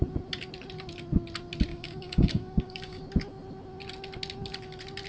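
Computer keyboard typing: keystrokes come in several short runs, over a faint steady hum.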